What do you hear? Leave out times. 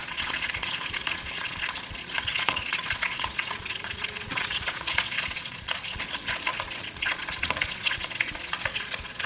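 Chicken pieces deep-frying in hot oil: a dense, steady crackling sizzle, with occasional sharp clicks as metal tongs lift the golden-brown pieces out of the pan.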